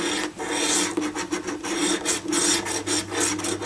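Scratch-off lottery ticket being scratched: quick, uneven rasping strokes, several a second, as the latex coating is rubbed off.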